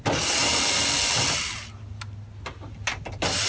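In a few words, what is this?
screwdriver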